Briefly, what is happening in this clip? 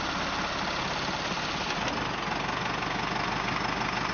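Caterpillar forklift engine idling steadily.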